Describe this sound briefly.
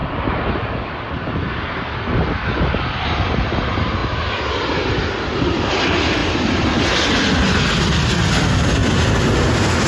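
Two Boeing 737 airliners flying low overhead one after another on final approach with landing gear down.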